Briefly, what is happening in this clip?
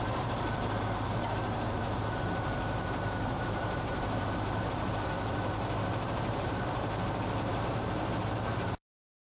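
Range Rover engine idling steadily.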